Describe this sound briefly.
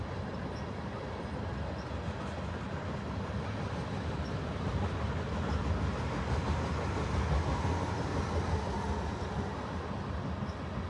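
Freight cars of a long mixed train, tank cars and covered hoppers, rolling past in a steady rumble with a clatter of wheels over the rail.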